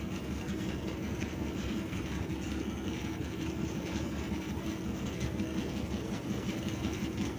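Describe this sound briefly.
The cab of a PHA-20 diesel locomotive running at speed: a steady engine drone with a constant hum, under the rumble and clatter of the wheels on the track.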